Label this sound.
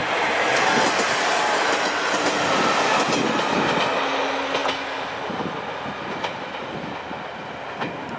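train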